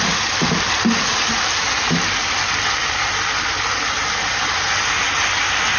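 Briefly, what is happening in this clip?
Melinjo peel and tofu sizzling in a frying pan with a steady hiss.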